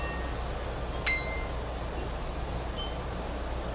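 Chimes ringing faintly now and then over a steady low hum. A light strike about a second in leaves a high note ringing briefly, and another short high note sounds near the end.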